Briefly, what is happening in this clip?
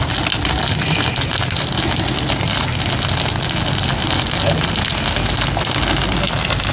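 Floppy Sprinkler overhead sprinklers spraying water that patters onto solar panels.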